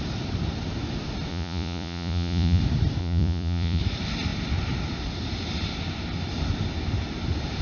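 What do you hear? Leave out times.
Surf breaking on a rocky shore, a steady wash of noise, with wind buffeting the microphone in low gusts.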